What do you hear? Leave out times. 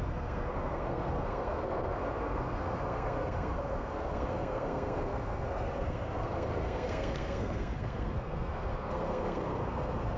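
Yamaha XMAX scooter's single-cylinder engine running steadily while riding, under heavy wind and road noise.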